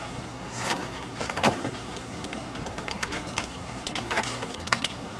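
A few light knocks and clinks from weight plates hanging on a wire hanger under a concrete test beam as they are loaded and steadied, with a faint steady hum behind.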